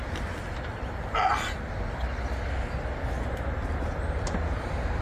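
A steady low background rumble, with one short animal call, like a bark, about one and a half seconds in.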